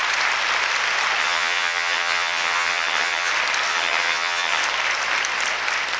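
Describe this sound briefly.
Auditorium audience applauding steadily.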